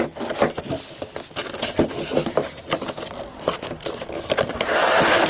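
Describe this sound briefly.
Cardboard box and plastic packaging being opened and handled: rustling, crinkling and scraping, with many small clicks.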